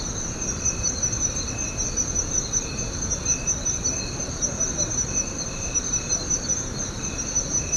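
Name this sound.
insects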